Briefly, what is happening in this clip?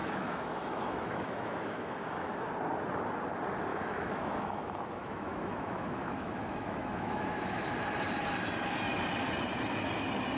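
KTT double-deck passenger train, hauled by Lok2000 electric locomotives, passing: a steady rumble and clatter of wheels on rail that grows louder.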